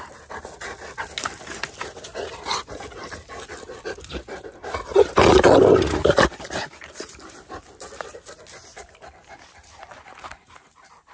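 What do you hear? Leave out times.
Cane Corso panting.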